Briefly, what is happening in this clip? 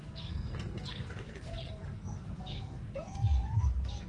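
Small birds chirping over and over in short, high chirps, with several dull low thumps in between.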